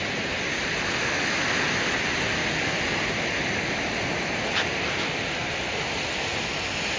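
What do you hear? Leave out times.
Steady wash of sea surf against a stone jetty, with wind blowing on the microphone.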